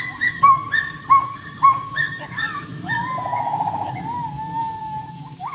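Gibbon calling: a run of short hooting notes, about two a second, each swooping up and then dropping. About halfway through comes a fast trill, then one long held note.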